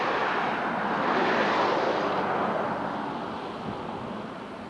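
Broad rushing noise of a passing engine, loudest in the first couple of seconds and fading away over the rest.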